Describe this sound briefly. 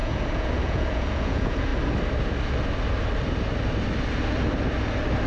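Wind buffeting the microphone over the steady drone of a Honda Africa Twin motorcycle's engine and road noise while riding.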